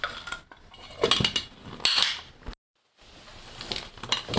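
Clinks and knocks of a stainless steel mixer-grinder jar and its lid being handled on a table, with a brief dead-silent gap a little past halfway.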